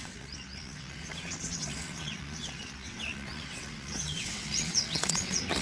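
Small birds chirping, with many short high calls scattered through, over steady outdoor background noise with a low hum.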